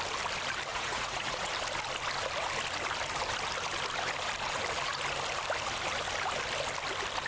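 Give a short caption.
Steady rush of flowing water, like a stream, even and unchanging.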